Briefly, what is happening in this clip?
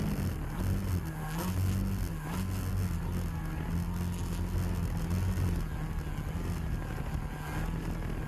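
Electric motor and propeller of a Beast 60E radio-controlled aerobatic plane, heard from its own onboard camera, running at varying throttle as it moves on the grass.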